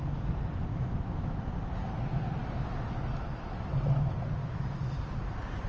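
Wind buffeting the microphone as a steady low rumble, with a gust swelling about four seconds in.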